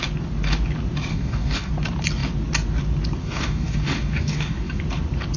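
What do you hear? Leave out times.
Close-up chewing of a mouthful of acai bowl: a string of small, irregular crunchy clicks.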